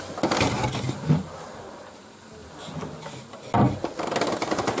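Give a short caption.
Newly assembled wooden desk being handled at its cabinet.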